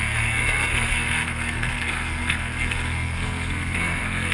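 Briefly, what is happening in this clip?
BMW R1200GS flat-twin engine pulling the motorcycle along at road speed, with wind rushing over the camera.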